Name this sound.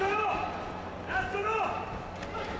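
voice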